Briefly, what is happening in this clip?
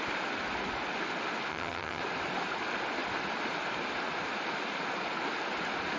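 Steady rush of a mountain stream, with wind buffeting the microphone in low gusts a few times.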